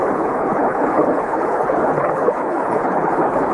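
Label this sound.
waterfall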